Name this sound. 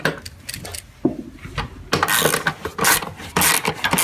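ratchet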